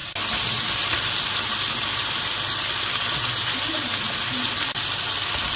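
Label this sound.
chopping and frying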